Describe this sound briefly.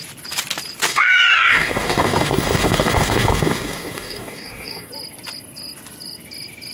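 Night-time forest ambience: crickets chirping in a fast, steady pulse, with occasional short calls.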